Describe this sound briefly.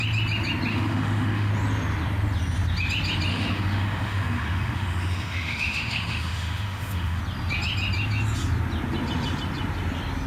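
Birds chirping.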